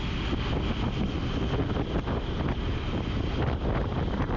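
Wind buffeting the camera's microphone over a motorcycle running along the road, a steady low rumble and rush with no break.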